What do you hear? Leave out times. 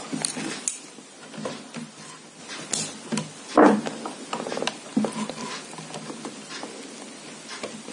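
Wire cutters and hands working a thin power wire and multimeter test leads: scattered light clicks and rustles.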